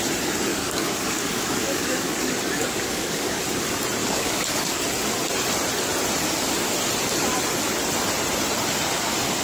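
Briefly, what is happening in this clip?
Steady rush of muddy floodwater pouring down a small creek swollen by heavy rain.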